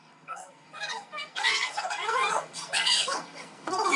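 A dog whining and yelping in short, repeated cries that rise and fall in pitch, among people's voices.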